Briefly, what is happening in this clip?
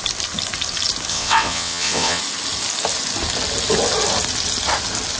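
Chopped onions frying in hot oil with cumin seeds in a karahi, stirred with a metal slotted spoon.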